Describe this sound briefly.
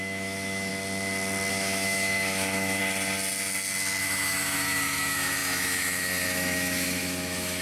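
Belite Dragon ultralight airplane's engine and propeller running during its takeoff roll, a steady drone with a high whine on top.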